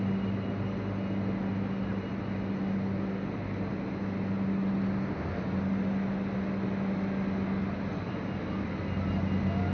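Steady low drone of 3000 class diesel railcars idling at the platform, the hum dipping briefly about halfway through.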